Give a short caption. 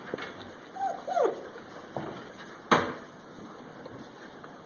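Great Dane puppies at play.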